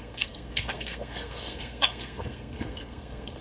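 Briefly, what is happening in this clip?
Close-miked eating by hand: scattered short wet clicks and smacks of chewing, and of fingers tearing chicken and working rice against plates, some sharp, most faint.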